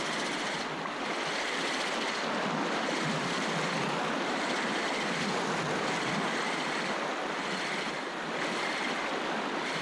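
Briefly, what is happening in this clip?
Steady rush of wind on the microphone and lapping sea water.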